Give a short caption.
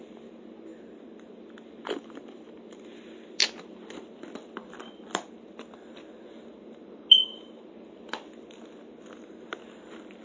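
Plastic wrapping on a Blu-ray steelbook case crackling as it is handled and peeled off: scattered sharp crackles and clicks over a steady low hum.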